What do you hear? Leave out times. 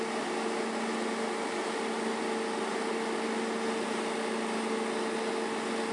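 Tractor with a towed grape harvester running steadily at high speed with a held whine.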